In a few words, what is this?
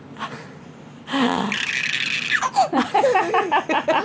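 baby laughter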